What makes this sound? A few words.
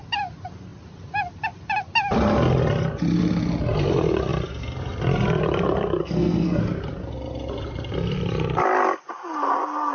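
big cat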